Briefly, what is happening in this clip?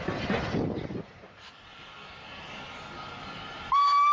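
Steam locomotive whistle.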